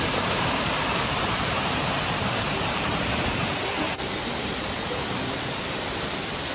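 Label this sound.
noise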